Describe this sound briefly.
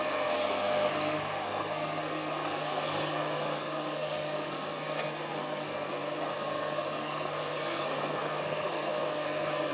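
Komatsu PC350 hydraulic excavator's diesel engine running steadily under load as it digs and loads clay, its note shifting slightly as the work changes.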